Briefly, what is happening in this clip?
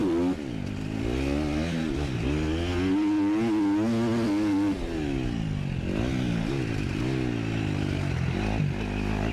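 KTM motocross bike's engine on a track lap, revving up and falling away over and over as the throttle is opened and closed, with brief drops where the throttle is shut.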